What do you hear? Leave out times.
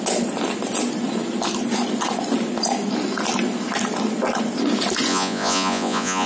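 A person chewing and crunching fried snacks close to the microphone: an irregular run of crunches and wet mouth clicks.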